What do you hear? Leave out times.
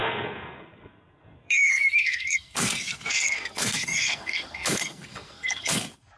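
Shotgun shots fired at flying ducks.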